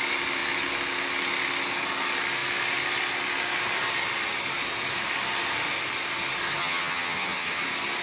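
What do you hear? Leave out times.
Electric sheep-shearing clipper running continuously as it cuts through a sheep's fleece: a steady whine with a lower hum beneath it.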